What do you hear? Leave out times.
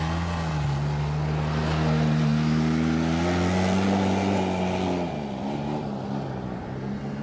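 Quad bike engine running hard at a steady pitch that rises slightly.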